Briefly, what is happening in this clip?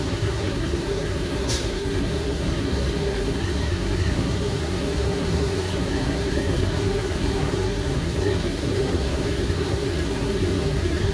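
Busellato Jet Plus 5 WF five-axis wood CNC machining centre running: a steady machine drone with two held tones over a low rumble.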